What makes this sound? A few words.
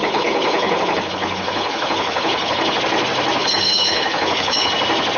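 boat engine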